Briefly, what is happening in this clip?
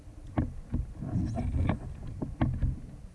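Water sloshing and splashing against a fishing kayak's hull, with frequent small knocks and clicks.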